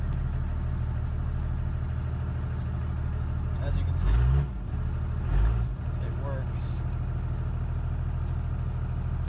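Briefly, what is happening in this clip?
Cummins turbo-diesel inline-six in a pickup starting, heard from inside the cab.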